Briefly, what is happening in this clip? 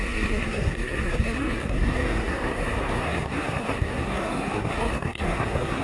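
Floodwater rushing and churning in a steady, loud rush.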